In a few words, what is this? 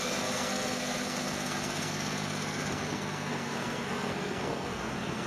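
tractor engine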